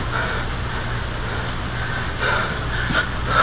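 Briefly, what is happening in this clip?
A man breathing hard in repeated noisy breaths while skipping rope, with a few faint taps and a steady low hum underneath.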